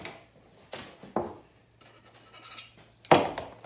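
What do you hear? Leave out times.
A spray-paint can being shaken.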